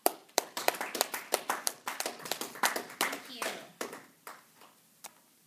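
A small audience applauding by hand, a quick run of claps that thins out and stops about four and a half seconds in.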